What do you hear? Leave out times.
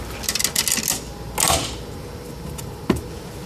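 Clicks and clacks of a wall payphone being handled.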